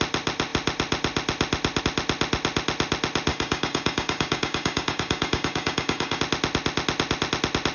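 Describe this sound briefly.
Tesla coil sparking.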